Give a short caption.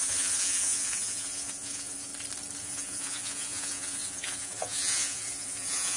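Chicken pieces sizzling as they fry crispy in hot oil in a pan. The sizzle swells louder a couple of times, over a steady low hum.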